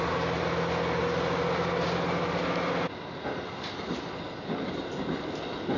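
KiHa 40 diesel railcar's engine running under power, heard from inside the carriage: a steady deep drone with a high whine over it. About three seconds in the sound cuts to quieter running noise with irregular clicks of the wheels over rail joints.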